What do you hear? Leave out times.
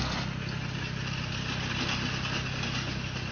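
Compact tractor engine running steadily as it pulls a rotary tiller.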